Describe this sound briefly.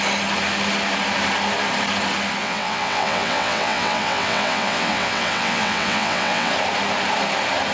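Milling machine running steadily with an end mill cutting a brass casting, a constant motor hum under the cutting noise.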